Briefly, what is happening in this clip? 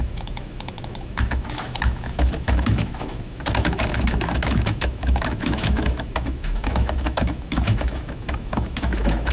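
Typing on a computer keyboard: rapid, irregular key clicks in quick runs with short pauses between them.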